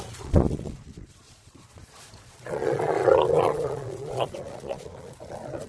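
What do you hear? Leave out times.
Dogs growling and barking as they wrestle: a Blue Bay Shepherd and Renascence Bulldogge puppies play-fighting, the rough growls being play, not aggression.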